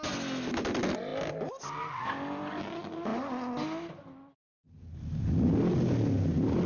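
Tuned car engines revving hard, their pitch rising and falling, mixed with tyre squeal from wheelspin and drifting. After a short break of silence about four and a half seconds in, a deep, loud rumble takes over.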